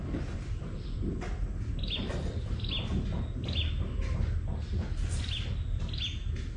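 A bird repeating a short, high chirp every second or so, over a low steady rumble.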